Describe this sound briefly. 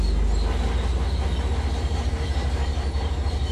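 Crawler bulldozer working, its diesel engine a deep steady rumble under a high metallic squeal and clatter from the steel tracks.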